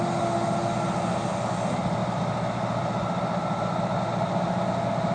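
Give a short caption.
Liebherr R 926 crawler excavator's diesel engine and hydraulics running steadily under load while digging and loading soil, a hum with a faint whine over it and a few knocks.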